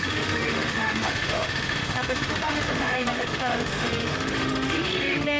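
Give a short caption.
Motorcycle engine of a tricycle (motorcycle with sidecar) running while riding, noisy.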